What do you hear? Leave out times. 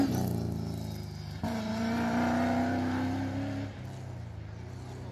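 BMW E36 sprint car's engine pulling hard.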